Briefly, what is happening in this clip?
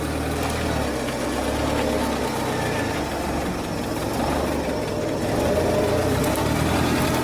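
UAZ-469 off-roader's engine running at low revs as it crawls over rough, muddy ground, its pitch rising and falling a little with the throttle.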